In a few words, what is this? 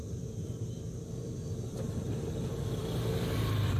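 vehicle engine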